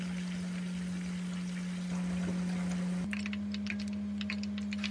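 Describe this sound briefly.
Hot oil frying battered vegetables.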